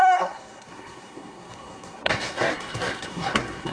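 A person's long, steady held scream cuts off about half a second in. After a brief lull, scuffling and knocking noises of movement start suddenly just past two seconds and run on.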